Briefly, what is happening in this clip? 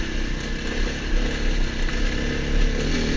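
Enduro dirt bike engine running steadily under way, with wind rumble on the helmet-camera microphone.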